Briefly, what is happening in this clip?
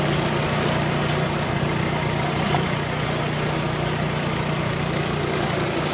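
Engine running steadily at a constant speed, slowly growing quieter.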